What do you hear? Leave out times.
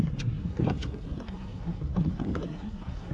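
Wind buffeting the microphone over water sloshing against a fishing kayak's hull, with scattered clicks and knocks from the boat.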